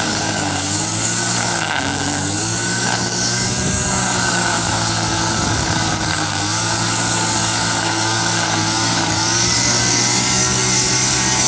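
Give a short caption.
Backpack two-stroke petrol brush cutter running while it cuts grass, its engine pitch rising and falling over and over as the head sweeps through the grass.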